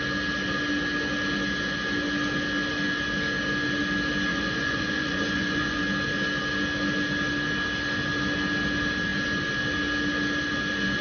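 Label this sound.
motor hum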